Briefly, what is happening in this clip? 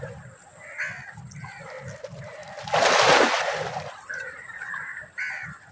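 Crows cawing again and again, scattered through a faint outdoor background.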